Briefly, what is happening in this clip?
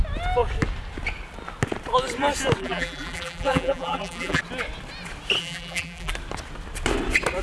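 Pickup basketball on an outdoor court: a ball bouncing on asphalt and scattered short knocks of play, under players' distant voices and shouts.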